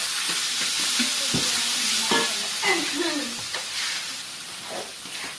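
Food sizzling and frying in a large metal wok, with a metal spatula stirring and scraping against the pan in irregular strokes.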